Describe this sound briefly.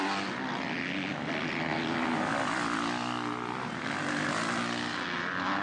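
Motocross dirt bike engines revving hard, their pitch climbing and dropping again and again with throttle and gear changes, as several bikes race through a corner one after another.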